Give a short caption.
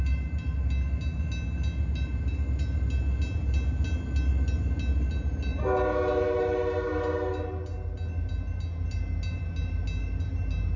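Freight diesel locomotive horn sounding the grade-crossing signal: two long blasts, a short one and a final long one, over the steady ringing of the crossing bells and the deep rumble of the locomotives' diesel engines.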